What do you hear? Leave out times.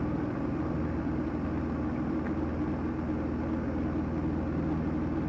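Diamond Katana light aircraft's single piston engine and propeller running steadily at takeoff power, heard inside the cockpit during the takeoff roll and liftoff.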